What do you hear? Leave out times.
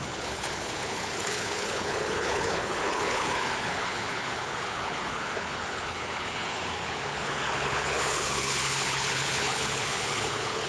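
Road traffic.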